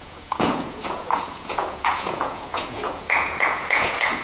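Table tennis doubles rally: the celluloid ball clicking back and forth off rubber paddles and the table, about two to three hits a second. It opens with a heavier thump about half a second in, and the last several hits are sharper, with a short ring.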